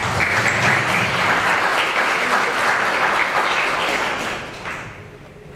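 Audience applauding, building quickly and dying away about four and a half seconds in.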